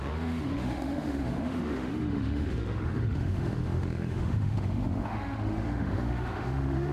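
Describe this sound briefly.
Sidecarcross outfit engines revving hard on the track, the pitch rising and falling again and again as the throttle opens and closes.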